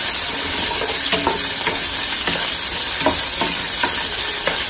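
Diced red onion sizzling steadily in hot oil in a square nonstick pan, sautéed until it browns, while a wooden spatula stirs it with short scrapes and taps against the pan several times.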